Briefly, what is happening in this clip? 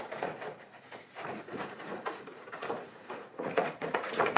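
Christmas ball ornament and its cap being handled: a string of light clinks, clicks and scrapes as someone tries to fit the top back on.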